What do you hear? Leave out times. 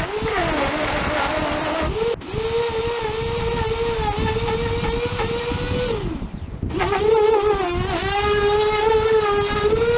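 Makita compact trim router running with a high motor whine that sags and wavers in pitch as the bit cuts into the wooden disc.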